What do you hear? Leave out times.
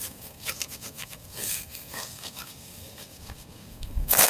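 Long grass rubbed by hand on top of a lost microphone lying in it, heard through that microphone as a scratchy rustle.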